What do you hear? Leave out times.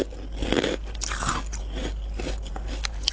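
Carbonated white ice being bitten and chewed right at a clip-on mic: bite after bite of irregular sharp crunches and crackles.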